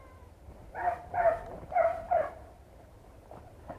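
Hunting beagles giving four short, high yelps in quick succession, starting about a second in.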